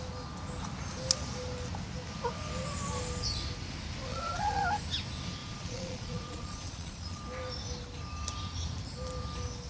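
Ex-battery rescue hens clucking softly, a steady run of short low clucks with one louder rising call midway. A single sharp click sounds about a second in.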